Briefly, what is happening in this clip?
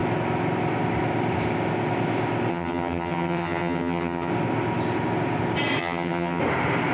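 Engine lathe running steadily: a dense mechanical drone from its gearing and spindle, with several steady tones.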